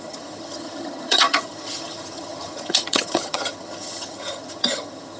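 Metal parts of a bench oil-film tester being handled: sharp metallic clinks and knocks, a cluster about one and a half seconds in, another around three seconds, and a last one near five seconds, over a faint steady hum.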